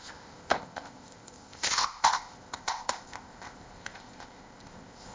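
A Click & Grow soil capsule being drawn out of its small cardboard box and handled: a string of short, sharp clicks and crinkles of plastic and card, loudest about one and a half seconds in.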